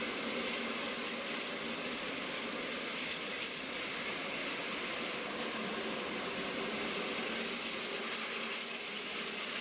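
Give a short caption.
Peppercorn A1 Pacific steam locomotive 60163 Tornado hissing steam steadily and loudly, with a low steady hum beneath.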